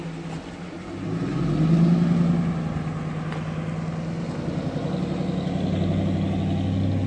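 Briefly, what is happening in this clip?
An engine running, its pitch stepping up and down several times.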